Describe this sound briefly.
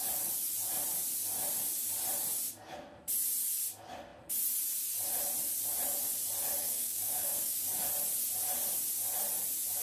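Graco airless paint sprayer spraying paint through the tip of a pole gun.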